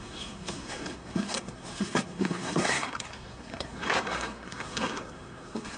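Rummaging by hand through a cardboard box: cardboard and the things inside rustling and knocking in irregular handling noises, with the sharpest knocks in the middle.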